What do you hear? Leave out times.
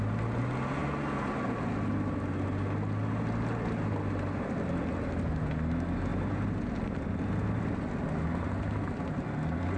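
Off-road 4x4 engine running under load through deep mud, its revs rising and falling repeatedly.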